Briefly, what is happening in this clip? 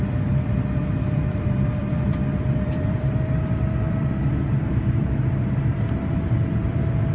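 Steady cabin roar of a Boeing 787-9 in flight, heard from a window seat, with its GEnx-1B engines' steady whine on top.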